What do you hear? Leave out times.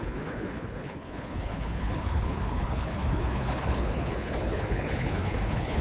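City street traffic: road vehicles running past, with a double-decker bus among them.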